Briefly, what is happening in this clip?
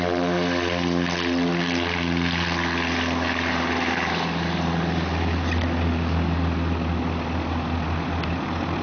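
Beechcraft Duchess twin-engine piston airplane taking off at full power, its two four-cylinder Lycoming engines and propellers droning together.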